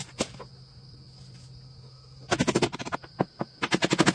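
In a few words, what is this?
hammer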